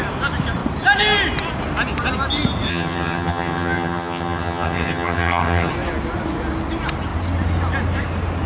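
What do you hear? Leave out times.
Players shouting to each other during an amateur eight-a-side football match, over a background of crowd chatter and a low steady hum.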